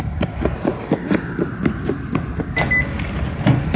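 Footsteps of people walking, a quick run of light knocks about four a second, with a short high beep about three seconds in.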